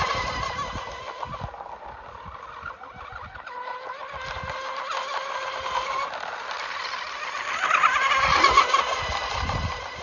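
Radio-controlled hydroplane speedboat running flat out over the water, its motor giving a high whine over the hiss of its spray. It is loudest at the start and again about seven and a half to eight and a half seconds in, as the boat passes close, and fades in between.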